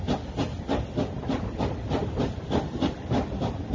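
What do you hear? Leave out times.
USATC S160 2-8-0 steam locomotive working a train.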